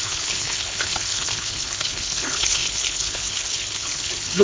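Bacon, fried eggs and hot dogs sizzling on a hot griddle plate that has just been taken off the heat: a steady high hiss with a few faint ticks.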